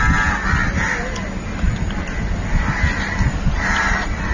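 A crow cawing: several harsh, nasal caws at uneven intervals, the first and longest at the very start.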